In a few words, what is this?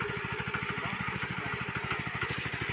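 power tiller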